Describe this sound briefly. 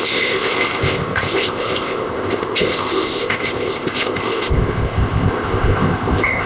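Dried mung beans poured from a plastic bowl into a pot of boiling water.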